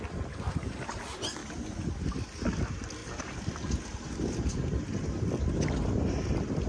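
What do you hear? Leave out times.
Wind buffeting the microphone on an open boat at sea, a low, uneven rumble that swells and eases.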